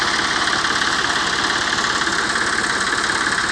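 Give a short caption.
Small stationary diesel engine running steadily.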